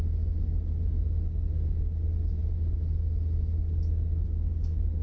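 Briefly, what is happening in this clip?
Steady low rumble of an airliner's engines and airflow, heard from inside the passenger cabin.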